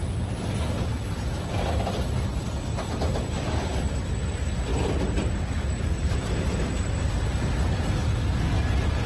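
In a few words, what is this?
freight train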